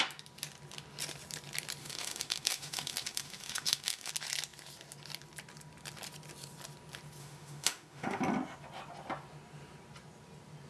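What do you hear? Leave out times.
Clear plastic zip bag crinkling and rustling as it is handled and opened.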